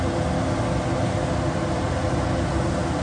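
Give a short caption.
Steady hum and hiss of running machinery, with a low drone that holds one pitch.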